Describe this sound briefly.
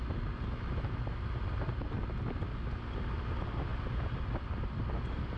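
Motorcycle running at cruising speed on the open road, its engine a steady hum under loud wind rush buffeting the microphone.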